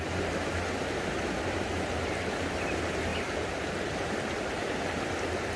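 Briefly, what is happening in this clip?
Shallow creek running over rocks: a steady rush of riffle water.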